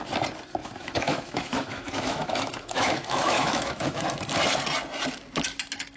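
Hard plastic miniature sprues clattering and rattling against each other and a cardboard box as they are lifted out, with a plastic bag rustling. The handling noise dies down about five and a half seconds in.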